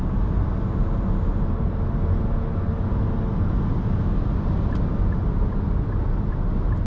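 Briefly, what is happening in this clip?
Steady cabin noise of a Nissan X-Trail e-Power cruising at motorway speed, about 145 km/h: a constant roar of tyre and wind noise with a low, even hum underneath.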